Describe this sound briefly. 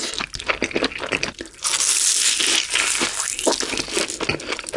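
Close-miked eating: a person biting and chewing cheeseburger and barbecue-glazed chicken, in irregular bites.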